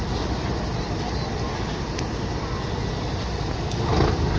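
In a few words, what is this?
boat engine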